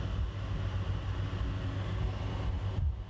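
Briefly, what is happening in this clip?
Loud, steady rumbling noise with a deep low hum under it, dipping briefly a few times.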